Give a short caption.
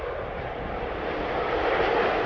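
Boeing 787-9 Dreamliner's jet engines running as it touches down and rolls out on a wet runway.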